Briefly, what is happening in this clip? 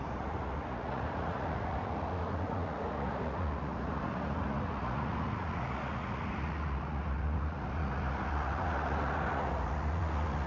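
Street traffic on wet pavement: a continuous hiss of tyres.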